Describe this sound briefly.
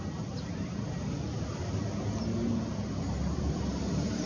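Airbus A321neo's Pratt & Whitney geared turbofan engines running at taxi power as the airliner turns to line up on the runway: a steady low rumble that swells and eases, with a few faint high chirps over it.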